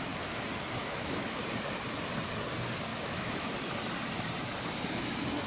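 Small mountain waterfall and stream pouring over rocks: a steady rushing of water.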